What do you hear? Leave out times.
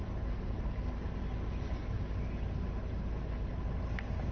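Steady low rumble of a car driving slowly along a flooded street, heard from inside the cabin.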